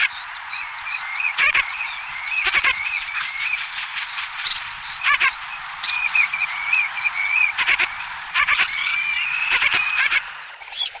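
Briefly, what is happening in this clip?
Waterbirds calling in changing stretches.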